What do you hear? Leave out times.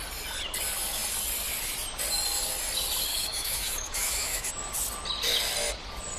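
Stained-glass grinder's diamond bit grinding the edge of a glass piece: a steady motor hum under a gritty, high scraping that breaks off briefly several times.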